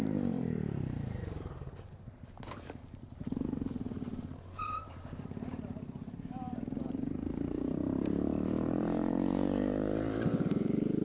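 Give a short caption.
Small motorcycle engine running and revving as it is ridden.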